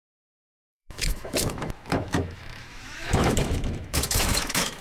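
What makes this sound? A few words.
handling noise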